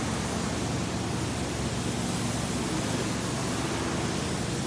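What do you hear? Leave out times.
Steady rushing hiss of carpet-extraction wands pulling suction through their hoses as they are worked back and forth over the carpet, with a low steady hum underneath.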